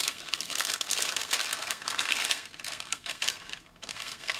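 Blue paper packet being opened and unfolded by hand, its paper rustling and crinkling in a dense run of crackles that eases briefly about two-thirds through.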